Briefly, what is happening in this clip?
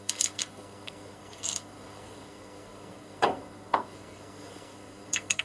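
Sharp metallic clicks and knocks from a lathe's four-jaw chuck being adjusted by hand with a T-handle chuck key, as a valve is trued in the chuck against a dial indicator.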